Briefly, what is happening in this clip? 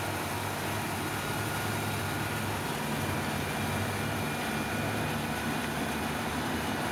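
Tractor diesel engine running steadily as it pulls through deep paddy mud.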